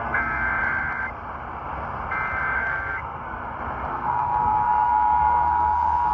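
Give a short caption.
Emergency Alert System test played through a small portable AM radio's speaker over AM static hiss.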